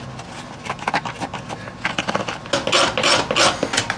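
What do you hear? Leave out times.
A knife blade cutting and scraping along the edge of a hard plastic dirt-bike part.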